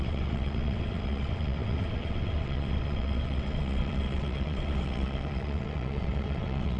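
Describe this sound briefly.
Cabin noise of a MAN NG313 articulated city bus with its MAN D2866 diesel and Voith automatic gearbox.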